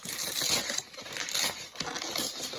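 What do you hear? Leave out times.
A cardboard card-collection box and its packaging being handled and pried open by hand: irregular clicks, taps and rustles.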